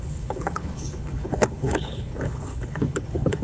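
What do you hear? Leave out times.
Hands working a car's plastic centre-console trim panel around the handbrake, making a string of light, irregular clicks and taps as the panel is fitted and pressed.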